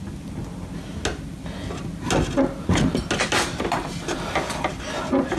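Clunks, knocks and scrapes of a bare 163 cc snowblower engine being handled and shifted on a wooden workbench. They come as a quick cluster from about two seconds in, loudest around three seconds, with one more knock near the end.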